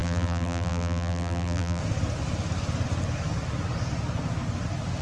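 A motor vehicle engine running steadily: a low hum with a hiss above it.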